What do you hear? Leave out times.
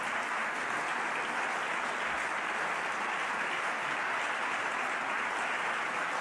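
Concert-hall audience applauding steadily after a performance.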